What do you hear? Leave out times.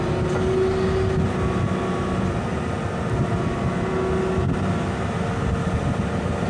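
Komatsu PC160LC-7KA excavator's 4.5-litre four-cylinder diesel engine running and surging under load as the boom, stick and bucket are worked.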